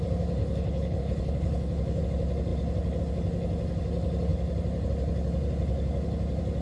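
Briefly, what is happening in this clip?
Fishing boat's engine running steadily: a low, even drone that holds the same pitch and level throughout.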